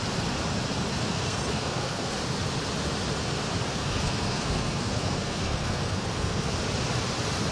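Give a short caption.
Sea surf breaking and washing over a rocky shore, a steady rush of white water with no single breaker standing out.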